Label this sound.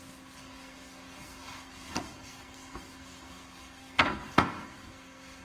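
wood knocking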